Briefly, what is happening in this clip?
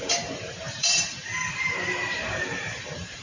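Liquid poured from a bottle into a steel wok on the stove.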